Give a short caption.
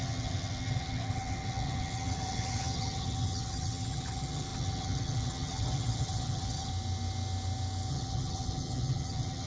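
A steady low mechanical drone with a constant whine running through it, over a faint high hiss.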